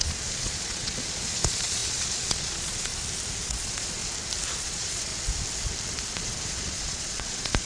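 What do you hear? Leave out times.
Food frying in oil in a steel disc pan over a wood fire: a steady sizzle, with scattered sharp clicks from the wooden spatula and the crackling fire.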